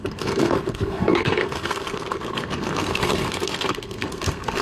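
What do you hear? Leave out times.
Thin clear plastic packaging bags crinkling and crackling in irregular bursts as they are pulled open by hand.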